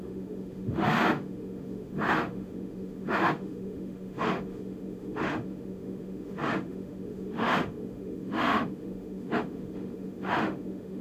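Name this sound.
hands on dough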